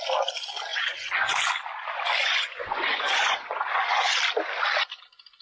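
Rubber boots wading through shallow seawater over sand, a swishing splash with each step about once a second, stopping about four and a half seconds in.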